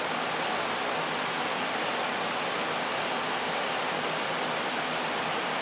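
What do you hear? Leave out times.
Steady, even hiss of background noise with a faint low hum underneath, unchanging throughout.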